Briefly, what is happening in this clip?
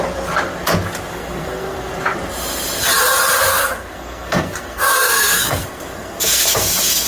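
Shizuoka Millmaster B-12V650 vertical machining center running.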